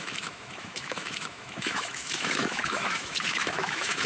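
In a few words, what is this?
leaves rustling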